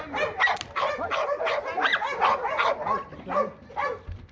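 Belgian Malinois barking and yelping in a rapid run of about three high, sharp barks a second, which space out toward the end, typical of a high-drive dog worked up for bite work.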